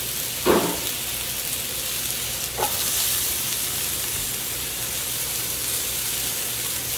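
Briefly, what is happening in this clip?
Sliced mushrooms and diced shallots sizzling steadily in hot olive oil in a skillet, while a utensil stirs them with scattered knocks and scrapes against the pan.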